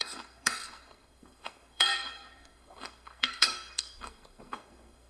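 Metal spoon clinking and scraping against a ceramic plate while scooping up food: a series of sharp clinks, the loudest about two seconds in, ringing briefly.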